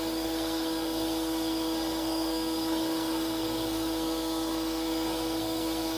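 Steady, even electrical hum with one clear tone and fainter overtones; no handling sounds stand out.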